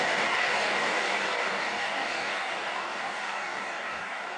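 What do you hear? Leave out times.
SKM electric multiple unit accelerating past on the rails.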